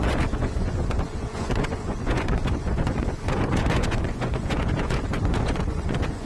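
Wind buffeting the microphone from inside a moving passenger train coach, over the steady rumble of the running train. There is a constant crackle of gusts against the microphone.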